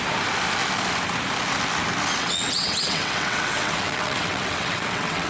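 Steady outdoor background with a few short, high bird chirps about two to two and a half seconds in.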